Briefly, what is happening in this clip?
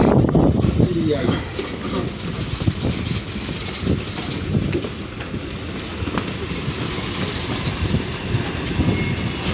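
Passenger coaches rolling out of a station, steel wheels rumbling and clattering over rail joints and points.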